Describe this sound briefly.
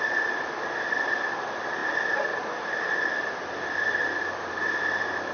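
Night insects trilling in chorus.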